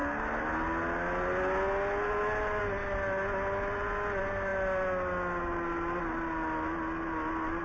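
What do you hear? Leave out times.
Sport motorcycle engine under way, heard from a camera on the bike's own fairing.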